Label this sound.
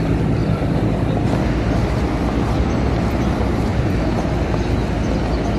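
street ambience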